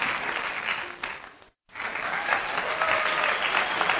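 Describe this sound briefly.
Audience applauding.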